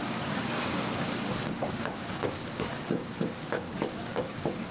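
Kitchen knife cutting squid on a plastic cutting board: quick, regular knocks of the blade on the board, about three a second, starting about one and a half seconds in.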